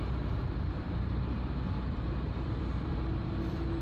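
Steady engine and road rumble inside a moving vehicle's cabin on a highway, with a steady hum joining about three seconds in.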